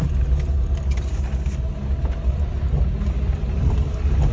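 Small car driving along an unpaved dirt track, heard from inside the cabin: a steady low rumble of engine and tyres on the rough ground.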